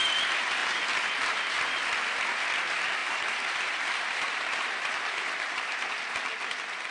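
Large audience applauding: dense, steady clapping that slowly thins toward the end.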